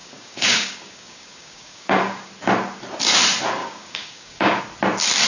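Adhesive dust-removal sticker being pressed onto a smartphone's glass screen and peeled off again, lifting dust before a tempered-glass protector is fitted. About seven short, sharp sounds, each fading quickly.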